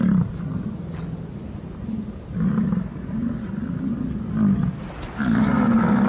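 American bison bull bellowing in the rut: about four low, drawn-out roars, the loudest near the end.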